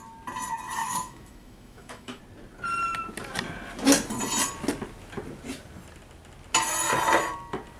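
Steel tools clinking and scraping as a glowing enameled copper piece on a steel mesh rack is drawn out of a hot enameling kiln with a long-handled firing fork and set down on a stone slab. The kiln door is worked as well. There are four separate bursts of scraping with a light metallic ring, the last near the end.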